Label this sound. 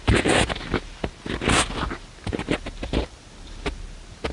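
footsteps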